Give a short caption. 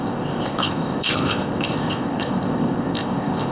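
A person chewing a mouthful of instant noodles.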